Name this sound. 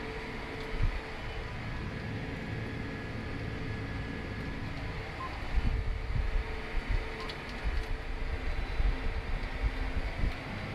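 tractor engine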